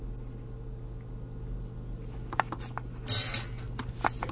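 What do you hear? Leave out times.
Small clicks, taps and brief scrapes of hand tools and parts being handled on a workbench while a kit component is fitted.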